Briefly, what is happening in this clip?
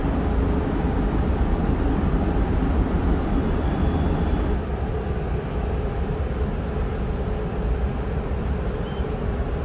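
Two SBB Re 420 electric locomotives standing with their equipment running.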